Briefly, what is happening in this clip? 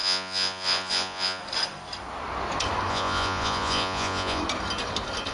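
Hand-cranked bent-wire automaton.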